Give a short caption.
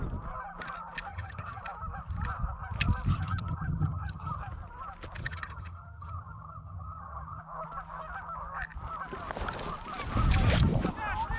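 A flock of geese honking, many calls overlapping and growing louder as the flock comes closer.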